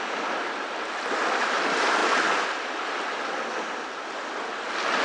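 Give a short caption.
Small waves breaking gently and washing up a sandy beach.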